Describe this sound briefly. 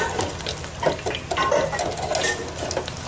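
Batter-coated mussels deep-frying in hot oil in a wire fryer basket, a steady sizzle, with metal tongs clicking and scraping against the basket as the pieces are turned.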